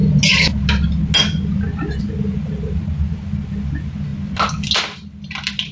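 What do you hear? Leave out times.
Besan pakoras frying in oil in an iron kadhai, with a slotted spoon repeatedly clinking and scraping against the pan as they are turned.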